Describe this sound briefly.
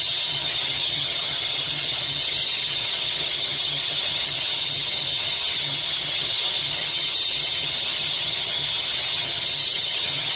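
Diamond laser cutting machine at work: a steady, even hiss with a low hum underneath that does not change.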